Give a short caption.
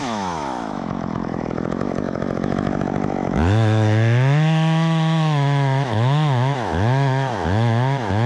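Two-stroke chainsaw running, revved up and down repeatedly.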